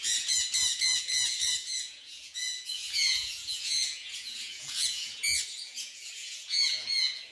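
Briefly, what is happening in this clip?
A flock of caged parrots and parakeets screeching and chattering loudly without pause, with wings flapping now and then.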